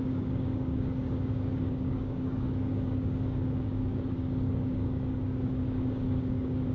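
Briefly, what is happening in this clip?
Interior sound of a Mercedes-Benz E 300 estate (S213) with its turbocharged four-cylinder, cruising at about 185–190 km/h: steady engine drone under tyre and wind noise.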